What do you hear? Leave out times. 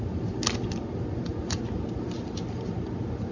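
Plastic layers of a Qiyi mini 3x3 keychain speed cube clicking as they are turned by hand: scattered quick clicks.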